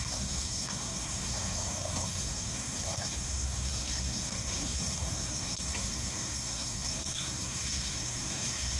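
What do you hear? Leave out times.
Steady high insect drone.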